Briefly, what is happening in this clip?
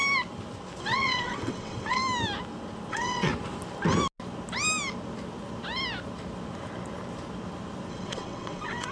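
A week-old kitten mewing.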